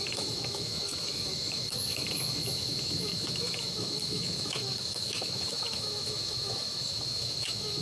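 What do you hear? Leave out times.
Scattered clicks and taps of hard plastic RC truck chassis and gearbox parts and small screws being handled while it is taken apart.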